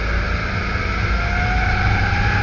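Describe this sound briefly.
Go-kart engine running at racing speed, its pitch rising and falling as it accelerates out of corners and lifts into them, over a low rumble of wind on the microphone.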